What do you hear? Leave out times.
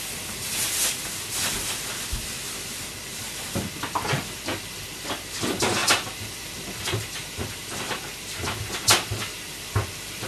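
Pans of water boiling on a gas stove, blanching broccoli and green soybeans, give a steady hiss. Scattered clicks and knocks sound over it.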